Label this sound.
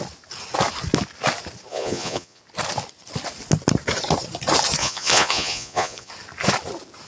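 footsteps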